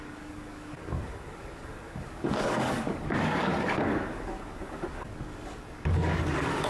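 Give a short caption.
Things being handled on a wooden workbench: a plastic tool case and a board being shifted and set down. Irregular knocks, scrapes and clatter come in several bursts.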